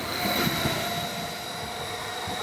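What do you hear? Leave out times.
Westbahn Stadler KISS double-deck electric multiple unit pulling out past the platform.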